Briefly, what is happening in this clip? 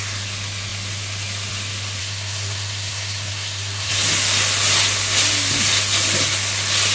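Shredded cabbage sizzling as it fries in oil in a stainless steel pan, stirred with a wooden spatula that knocks against the pan now and then.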